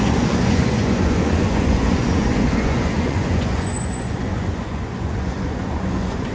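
Road traffic: a car running along the street with a steady low rumble of engine and tyres, easing off a little past the middle. A short knock about two-thirds of the way through.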